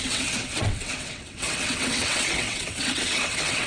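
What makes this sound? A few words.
bubble wrap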